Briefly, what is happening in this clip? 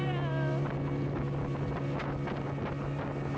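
Speedboat engine running at a steady drone under way, with wind buffeting the microphone and water rushing and splashing past the hull.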